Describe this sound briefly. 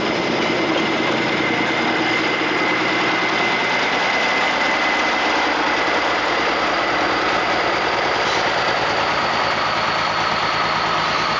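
Narrow-gauge toy-train coaches rolling past close by, their wheels clattering over the rail joints.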